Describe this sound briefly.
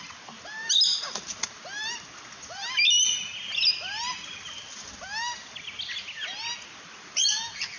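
Birds calling.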